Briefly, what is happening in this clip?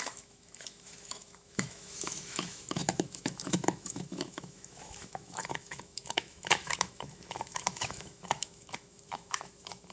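A dog gnawing an elk antler chew: irregular clicks and scrapes of teeth on the antler.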